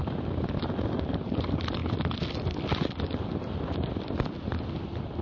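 Heavy wind buffeting the microphone and water rushing past the hulls of a Hobie 20 catamaran sailing fast, with many sharp splashes of spray hitting the boat.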